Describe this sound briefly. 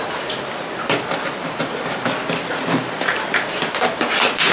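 Clear plastic shrink wrap on a cardboard product box being slit with a knife, a few small clicks.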